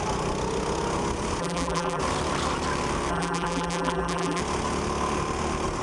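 Go-kart's small engine running steadily at racing speed, heard close up from the driver's seat.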